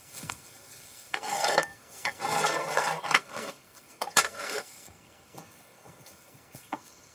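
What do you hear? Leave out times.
Domestic pigs grunting in a pen.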